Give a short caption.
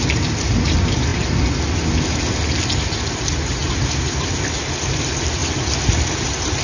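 Steady monsoon rain falling, with scattered drops tapping.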